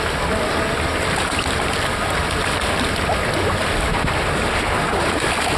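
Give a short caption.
Small waves lapping and trickling at the water's edge, with faint wind on the microphone.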